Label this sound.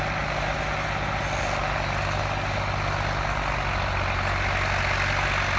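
tractor engine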